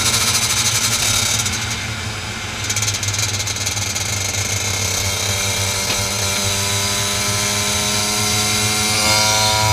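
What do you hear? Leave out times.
Racing kart engine heard onboard at full throttle, its pitch climbing steadily as the kart accelerates.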